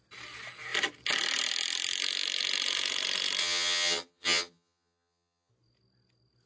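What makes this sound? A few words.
cordless drill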